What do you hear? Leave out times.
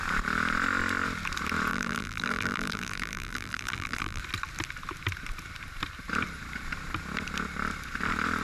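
Dirt bike engine revving up and down as it is ridden over a rough, muddy trail, with many sharp knocks and clicks from the bumps.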